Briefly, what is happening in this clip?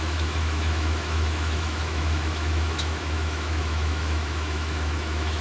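Steady low rumble of running machinery with a constant hum over it, unchanging throughout.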